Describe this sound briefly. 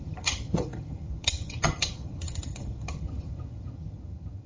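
Irregular sharp metallic clicks of a torque wrench's ratchet worked in short strokes, tightening a Harley-Davidson Twin Cam 88's front engine mounting bolt to 38 ft-lb while a ring spanner holds the other end.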